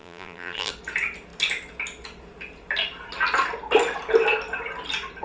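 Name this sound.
water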